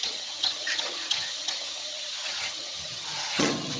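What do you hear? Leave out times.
Mason's trowels scraping and tapping on wet mortar and concrete, a run of short irregular scrapes and taps.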